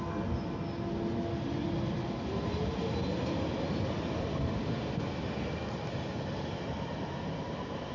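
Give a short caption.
London Underground 1992 Stock tube train pulling out of a station: rolling wheel-on-rail noise, with the traction motors' whine rising in pitch as it gathers speed and draws away.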